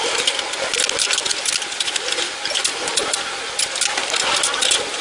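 Light, irregular metal clicks and taps as a steel shelf beam's rivets are worked into the keyhole slots of a boltless rack's angle-iron upright.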